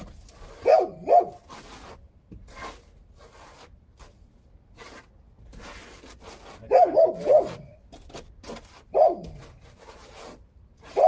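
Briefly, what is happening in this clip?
A dog barking in repeated volleys of two to five quick barks.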